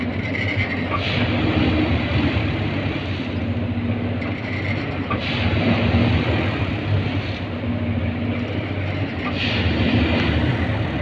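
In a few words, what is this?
track machine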